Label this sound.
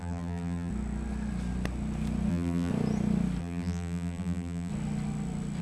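engine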